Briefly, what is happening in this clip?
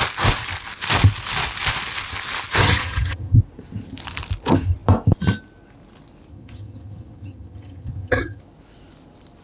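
A food processor pulsing in a few short bursts.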